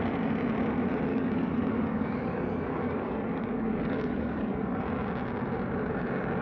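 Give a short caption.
Avro Vulcan's four Rolls-Royce Olympus turbojets as the delta-wing bomber flies toward the crowd on approach with gear down.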